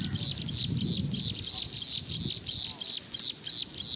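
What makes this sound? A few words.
chirping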